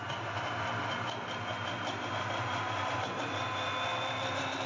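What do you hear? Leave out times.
Light pro stock pulling tractor's turbocharged diesel engine running flat out under load as it drags a weight-transfer sled down the track.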